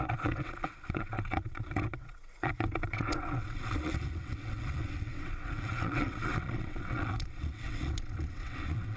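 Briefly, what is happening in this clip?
Snowboard running over snow, picked up through a camera housing mounted on the board.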